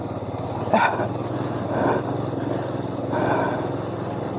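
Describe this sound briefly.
Royal Enfield Himalayan's single-cylinder engine running at a steady low speed on a dirt track.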